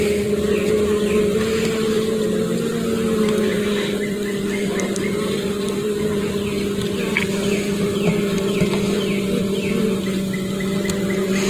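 Honeybee colony in an open horizontal hive, humming steadily in a low even drone, with one brief click a little past halfway.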